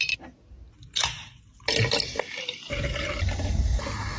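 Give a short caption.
Hands opening a tape-wrapped plastic parcel: crackling and crinkling of the packaging with tape peeling and tearing, broken by sharp clicks and taps.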